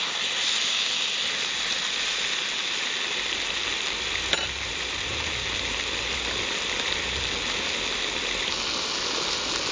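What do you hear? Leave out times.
Food sizzling as it cooks: a steady frying hiss.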